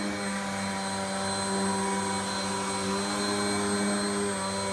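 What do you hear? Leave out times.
Vax Dynamo Power Pet bagless upright vacuum cleaner running on carpet, picking up dog hair, its motor tone wavering slightly in pitch.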